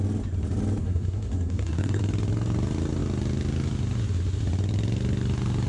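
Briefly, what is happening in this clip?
Can-Am Outlander XMR ATV engine revving up and down over and over as the quad works through deep mud.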